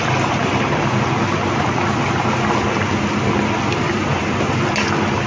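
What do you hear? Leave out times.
Pork and potato curry boiling hard in a kadai, a steady bubbling hiss over a low steady hum.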